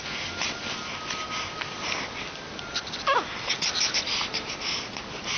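Baby's soft breathy noises with scattered small clicks, and one short squeaky vocal sound that falls in pitch about three seconds in.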